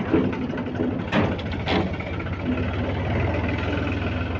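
Farm tractor's diesel engine running steadily while driving slowly over a dirt track, with a few sharp knocks in the first two seconds.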